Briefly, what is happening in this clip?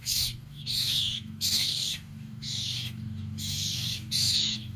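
A flock of birds at a ground feeding spot, calling over and over in short calls.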